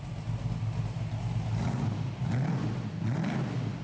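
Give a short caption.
1971 Ford Mustang Fastback's V8 idling, with several blips of the throttle that send the revs up and back down.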